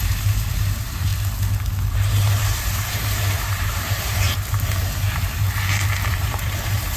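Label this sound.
frying batter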